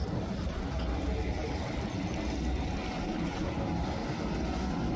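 Express cruiser running fast: a steady low drone of its engines mixed with the rush of water from its hull.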